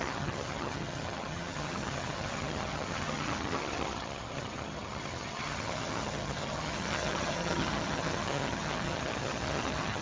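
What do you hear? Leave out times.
Small ocean waves breaking and washing up the beach in a steady surf, with gusts of wind buffeting the microphone in short low rumbles now and then.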